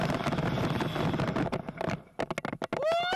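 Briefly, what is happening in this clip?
Wind rushing loudly over a body-worn camera's microphone as a rope jumper free-falls and swings on the rope. The jumper lets out four long yells that rise and fall in pitch.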